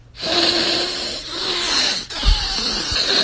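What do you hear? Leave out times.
A person sniffing in long, noisy breaths through the nose, as if deeply smelling something.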